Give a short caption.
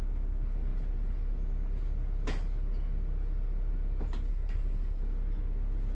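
Inside a moving double-decker bus: the steady low rumble of the bus running, with a constant hum. A few sharp clicks and rattles break through now and then.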